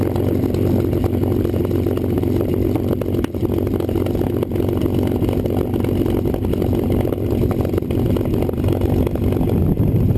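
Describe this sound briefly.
P-51D Mustang's Packard V-1650 Merlin V12 engine running with the propeller turning, heard from under the fuselage. The engine holds a steady note.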